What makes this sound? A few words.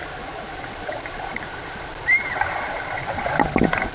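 swimming splashes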